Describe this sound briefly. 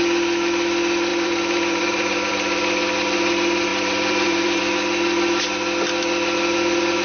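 Chinese 7x14 mini lathe running in low gear at about 400 RPM, its drive giving a steady whine, while a 10 mm four-flute HSS end mill in the chuck takes a 10 thou cut in 316 stainless steel.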